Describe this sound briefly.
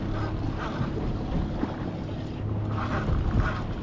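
Wind buffeting the microphone over water sounds around an anchored boat at sea, with a steady low hum underneath.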